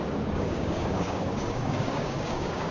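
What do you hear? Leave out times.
Boeing 737 airliner's jet engines on landing approach: steady, loud engine noise.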